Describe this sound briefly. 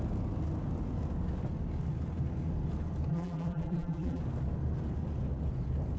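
Light aircraft's piston engine and propeller running at low power while taxiing on a grass airstrip, heard from inside the cockpit as a loud, steady drone.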